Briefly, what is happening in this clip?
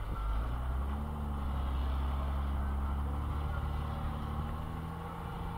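IVECO trial truck's diesel engine running at low revs, heard from inside the cab, with a steady low hum.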